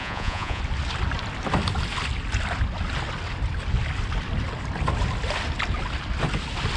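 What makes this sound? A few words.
canoe paddling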